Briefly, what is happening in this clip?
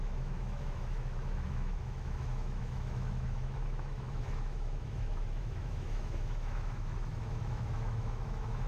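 4x4 engine running steadily, with tyres rolling over a wet, muddy lane.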